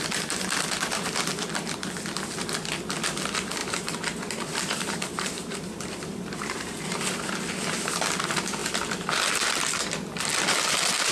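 Plastic bag of dry cake mix crinkling as the mix is shaken and sprinkled over a baking pan: a steady run of fine crackly clicks, with two louder bursts of rustling near the end.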